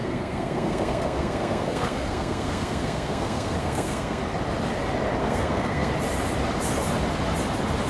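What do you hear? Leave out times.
Onboard running noise of a Class 317 electric multiple unit: a steady rumble of wheels on the rails with a few sharp ticks.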